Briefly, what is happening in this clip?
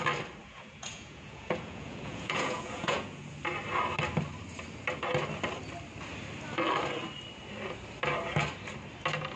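Flat metal ladle stirring a thick masala of tomatoes and herbs in a large metal biryani pot, scraping and knocking against the pot in repeated, irregular strokes.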